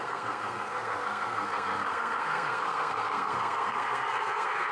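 G-scale model diesel switcher hauling freight cars on garden railway track: a steady mechanical running sound of motor, gearing and wheels on rail, with a fast even pulsing, growing louder as the train comes closer.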